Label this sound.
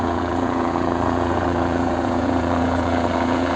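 helicopter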